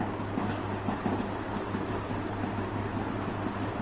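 Steady low electrical hum with even background hiss; no other distinct sound stands out.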